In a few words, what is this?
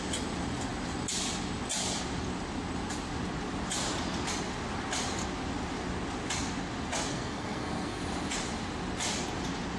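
popcorn machine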